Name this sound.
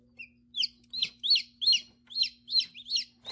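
chick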